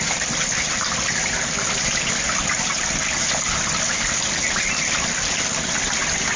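Steady water trickling and splashing with many small splashes and clicks, from a tank crowded with native magur (walking catfish) churning in shallow water at harvest.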